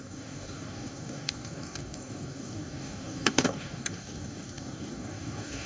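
A small boat engine running steadily with a low rumble, with one brief louder sound about halfway through.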